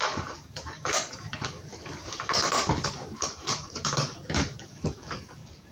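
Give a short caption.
Plastic toy parts being handled and snapped together, with scattered clicks and knocks.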